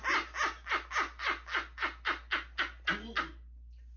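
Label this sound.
laughter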